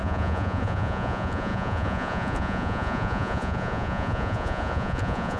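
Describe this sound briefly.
Steady traffic noise.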